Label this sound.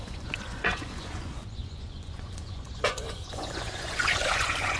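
pouring water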